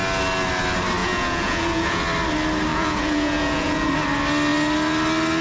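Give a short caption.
Dwarf car's motorcycle-based engine racing, heard from inside the cockpit. Its pitch climbs and falls lap after lap as the driver accelerates down the straights and eases into the turns.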